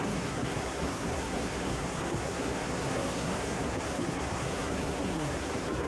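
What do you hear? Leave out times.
Surf from rough sea breaking on a beach: a steady, unbroken wash of noise, with wind rumbling on the microphone.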